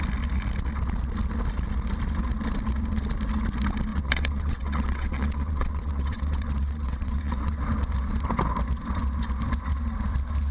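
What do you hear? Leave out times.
Mountain bike riding fast over a rough, rocky trail, heard through a GoPro HD 960: a loud, steady low rumble of wind on the microphone and tyre and frame noise, with a few small knocks over the stones.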